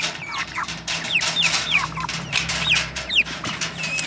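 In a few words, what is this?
chicken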